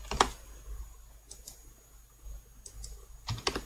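A few scattered computer keystrokes and mouse clicks, the loudest about half a second in and a quick cluster near the end, over a low steady hum.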